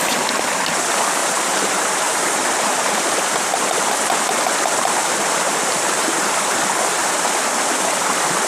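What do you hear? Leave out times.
A rocky stream rushing steadily over stones.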